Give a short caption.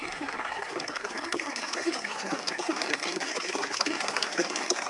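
Shallow rocky forest stream trickling and babbling over stones close to the microphone.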